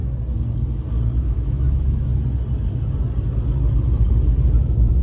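Chevrolet Silverado pickup's engine running at low revs as the truck creeps forward, a deep steady rumble.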